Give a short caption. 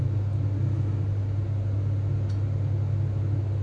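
A steady low mechanical hum at an even level.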